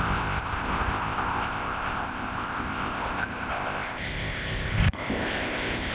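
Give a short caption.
Steady rain, an even hiss of falling drops with no distinct rhythm.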